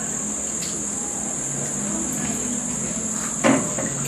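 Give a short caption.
Crickets chirping in a steady, unbroken high-pitched chorus, with scattered short clicks and smacks of eating.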